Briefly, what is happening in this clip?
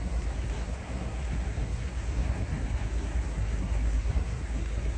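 Houseboat engine running steadily underway: a low, rapid throb with a constant hiss above it.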